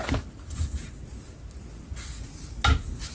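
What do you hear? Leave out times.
Light, scattered knocks and clicks as metal model exhaust headers are handled and set down on cardboard lying on a kitchen scale.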